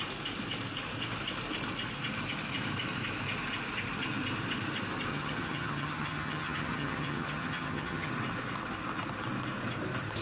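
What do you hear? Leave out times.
Fleischmann HO tinplate model train running on its track: a steady electric-motor whirr with a fast, even clicking and rattle.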